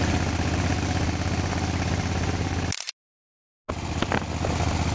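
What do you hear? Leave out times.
Twin-cylinder motorcycle engine running steadily while the bike is ridden, heard from the rider's seat.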